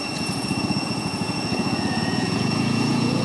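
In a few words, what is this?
engine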